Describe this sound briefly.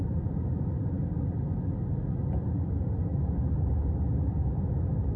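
Steady low rumble inside the passenger cabin of an Airbus A320 jet, engine and air noise holding an even level.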